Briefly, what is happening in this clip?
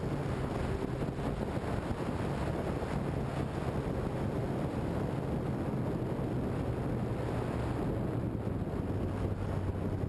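Lotus 61 Formula Ford's four-cylinder engine running hard at racing speed under heavy wind noise.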